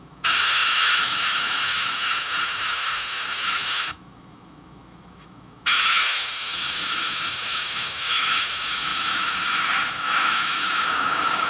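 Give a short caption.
An airbrush spraying paint onto a crankbait lure: a steady hiss of air and paint in two spells.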